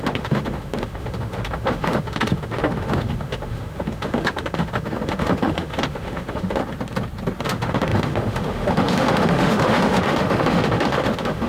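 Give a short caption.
Rain pattering on a parked car's roof and windshield, heard from inside the car as a steady run of individual drop ticks.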